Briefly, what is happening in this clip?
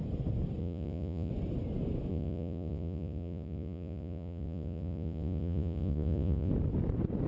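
Steady low rumble of wind buffeting the microphone and inline skate wheels rolling over asphalt at speed.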